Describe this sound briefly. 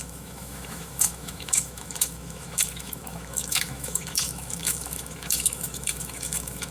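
Eating sounds: chewing and mouth smacks mixed with irregular sharp clicks of chopsticks against bowls and the food container, a dozen or so spread unevenly, over a steady low room hum.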